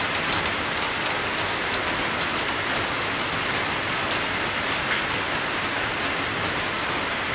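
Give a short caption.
Steady rain falling: a dense, even hiss with many small crisp ticks of individual drops, unchanging throughout.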